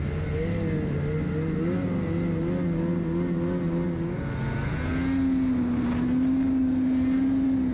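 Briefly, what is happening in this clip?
2020 Lynx Boondocker snowmobile's two-stroke engine running hard while climbing through deep powder, its pitch repeatedly dropping and climbing back as the throttle is worked.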